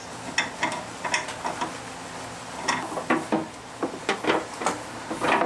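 Irregular light knocks, clicks and rattles of a rubber gas hose and its fitting being handled against a portable water heater and its plastic hard case, busier in the second half.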